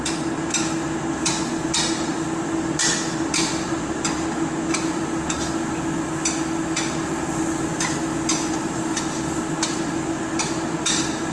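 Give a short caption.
A metal spatula clinking and scraping against a wok while ampalaya (bitter gourd) and egg are stir-fried.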